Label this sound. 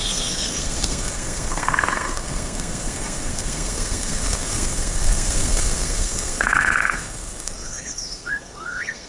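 frogs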